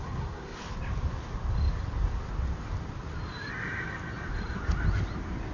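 A tied-up dog whining faintly: a few short high whines, then one longer whine lasting more than a second about three seconds in.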